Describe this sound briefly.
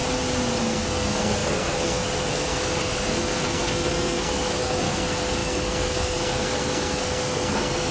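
Steady, loud industrial din of a steel billet continuous casting machine running: an even rushing noise with a constant droning hum.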